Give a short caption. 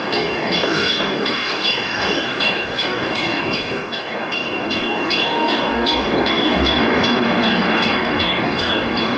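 Amtrak passenger cars rolling past close by, wheels rumbling on the rails with a steady high-pitched squeal.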